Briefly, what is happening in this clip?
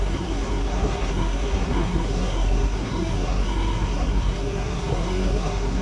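Mini jet boat's engine idling steadily, with a deep rumble and a constant hum.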